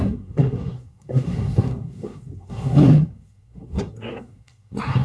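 The rusty metal chassis of an Akai S1000 sampler being turned around and shifted by hand on a bench: a run of about six short scraping, rubbing clunks, the loudest a little past halfway.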